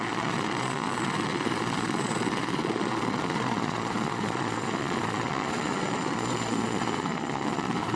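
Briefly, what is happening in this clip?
Light single-engine turbine helicopter, an AS350 AStar type, settling onto the ground and running with its rotors turning, its turbine whining steadily over the beat of the main rotor.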